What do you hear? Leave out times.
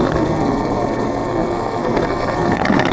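Steady road and engine noise of a car driving on a highway, picked up by a dashcam.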